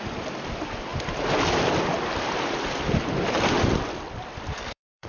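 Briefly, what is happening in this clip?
Wind noise on the microphone over choppy lake water, the waves splashing and lapping.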